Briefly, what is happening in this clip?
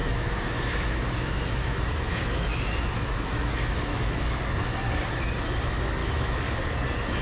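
A steady mechanical hum and low rumble with a faint high whine, as in a shop's room tone.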